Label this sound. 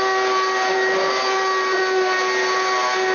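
vacuum cleaner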